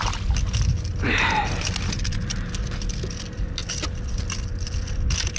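Wind rumbling on the microphone, with water splashing as a landing net holding a large speckled trout is swung out of the water, a short splash about a second in, and light clicks and knocks of the net and rod against the kayak.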